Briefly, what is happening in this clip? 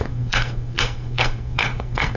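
A tarot deck being shuffled in the hands.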